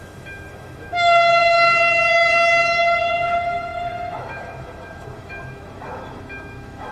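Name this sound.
train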